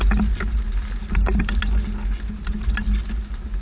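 Swagman XC2 platform hitch bike rack and the mountain bike on it giving irregular light clicks and knocks over a low vehicle rumble, as the SUV rolls over alternating speed bumps that twist the rack.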